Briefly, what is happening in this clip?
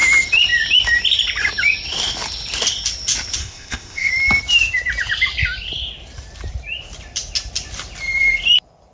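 Birds chirping in short, repeated calls, with scattered small clicks and crackles among them.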